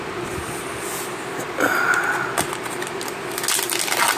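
Foil wrapper of a Pokémon BREAKpoint booster pack crinkling and tearing as it is pulled open, a quick run of sharp crackles starting about three-quarters of the way in. Before it, a short soft hiss and a single click from handling the cards.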